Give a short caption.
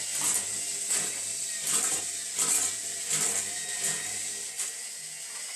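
Zanussi Lindo300 front-loading washing machine on its rinse cycle: the drum motor hums as it turns the drum, with repeated knocks and clicks from the tumbling wash.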